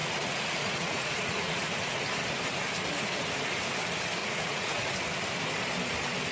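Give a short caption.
Heavy rain falling, a steady loud hiss with a few faint ticks.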